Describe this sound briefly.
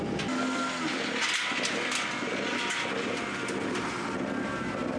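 Citroën DS3 rally car's engine revving hard through gear changes, with its pitch rising and falling, as it drives on a gravel stage. Later the engine sound carries on with swooping revs over a busier background.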